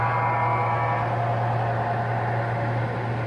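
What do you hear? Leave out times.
O-scale two-rail model of the Baltimore & Ohio Columbian passenger train running past on the layout: a steady electric hum and the rolling rush of wheels on track, loudest as the cars pass close mid-way.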